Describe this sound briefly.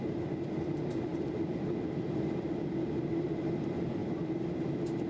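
Steady cabin noise inside a Boeing 737-8200 in flight, the rush of airflow over the fuselage and the hum of its CFM LEAP-1B turbofans, with a constant low drone and a faint thin high whine.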